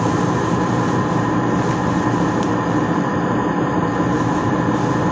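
A steady droning noise at an even level, with a few held tones running through it.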